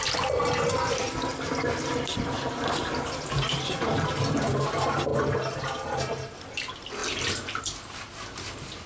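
Water splashing and running in a bathtub while a wet kitten is bathed. It is loudest in the first few seconds and dies down toward the end.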